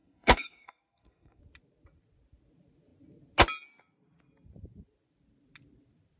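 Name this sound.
pistol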